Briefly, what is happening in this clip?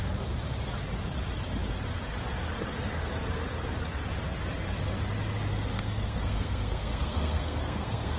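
Street traffic.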